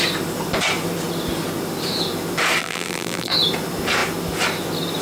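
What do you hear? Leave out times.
Raw whitebait being tipped from a plastic container into a plastic scale bowl: several soft, wet slithers and plops of the small fish landing, over a steady low hum.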